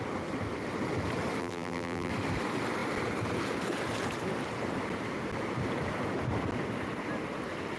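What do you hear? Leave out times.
Small Black Sea waves breaking and washing through the shallows: a steady rushing surf.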